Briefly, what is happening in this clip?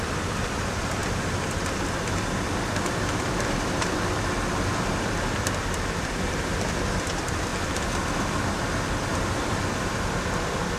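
Car driving off-road, heard from inside the cabin: steady engine and tyre noise.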